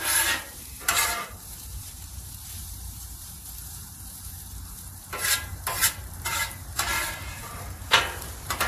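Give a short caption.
Metal spatulas scraping, chopping and tapping on the steel cooktop of a Blackstone griddle in short, irregular strokes, turning shredded hash browns that sizzle underneath.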